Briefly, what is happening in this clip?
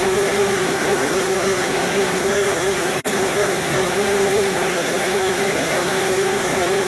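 Vacuum cleaner switched on and running: a steady rushing whine.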